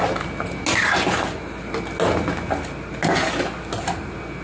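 Metal ladle clinking against a stainless steel stockpot as it works in the steaming chicken broth, a few sharp clinks about a second apart.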